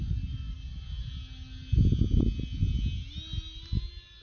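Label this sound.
model plane motor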